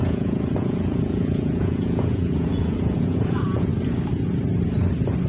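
An engine running steadily, a loud, even low drone with no rise or fall in speed.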